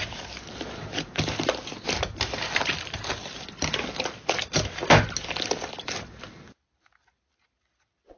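Hands squeezing and kneading a thick slime, with dense crackling and popping from air trapped in it and one louder pop about five seconds in. The sound cuts off abruptly about six and a half seconds in, leaving only a few faint sticky clicks as a glossy slime is stretched.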